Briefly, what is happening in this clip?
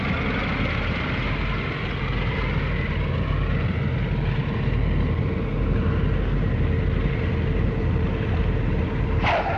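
Propeller airliner's piston engines droning through the landing approach and rollout.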